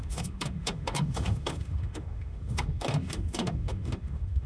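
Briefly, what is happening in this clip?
Strong wind buffeting the microphone in a steady low rumble, with scattered light clicks and knocks throughout.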